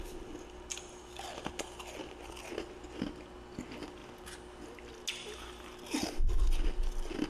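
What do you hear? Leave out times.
Freezer frost being bitten and chewed up close: crisp, icy crunches at irregular intervals.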